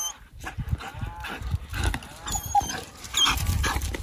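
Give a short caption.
Coyotes and working dogs barking and yipping at each other in loud short volleys, with quieter yips and whines between.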